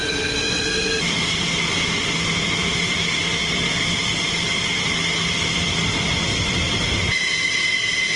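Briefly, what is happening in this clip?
F-16 Fighting Falcon's jet engine running on the ground with a loud, high-pitched turbine whine.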